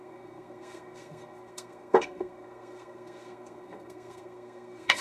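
A steady low hum with a single sharp knock about two seconds in, a utensil or cup striking the frying pan. Near the end a wooden spatula starts scraping across the non-stick pan.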